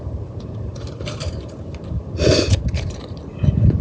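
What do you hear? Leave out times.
Hand weeding tool and fingers scraping soil and tearing weeds out of the holes of cinder blocks: a few short, quiet crunching scrapes.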